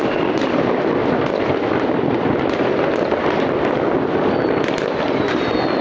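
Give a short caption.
Many fireworks and firecrackers going off at once across a city, merging into a continuous din of bangs and crackles, with a few short falling whistles.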